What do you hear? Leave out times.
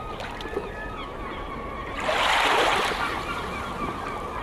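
A flock of gulls calling: a steady chatter of short cries.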